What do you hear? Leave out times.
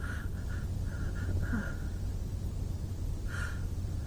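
A person with a cold sniffing and breathing hard through the nose, about a dozen short sniffs, some in quick pairs, while trying to bring on a sneeze. A steady low hum runs underneath.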